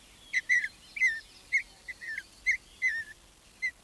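A bird calling in a run of about nine short, high chirps, several of them sliding down in pitch.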